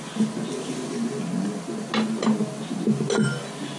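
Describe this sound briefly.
Four short, sharp clinks of small hard parts being picked up and handled.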